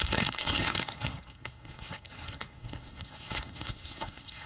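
Foil wrapper of a Pokémon trading-card booster pack crinkling loudly as it is torn open and the cards are pulled out, dying away about a second in. After that come faint rustles and ticks as the stack of cards is handled.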